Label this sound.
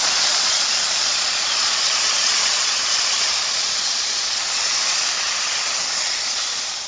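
frying steak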